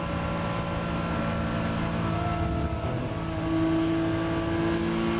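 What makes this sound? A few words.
car engine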